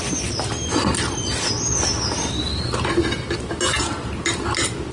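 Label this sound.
cutlery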